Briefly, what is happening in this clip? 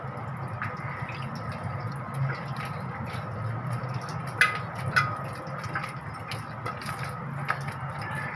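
Hands kneading wet wheat-flour dough in a steel bowl: soft squishing of the dough.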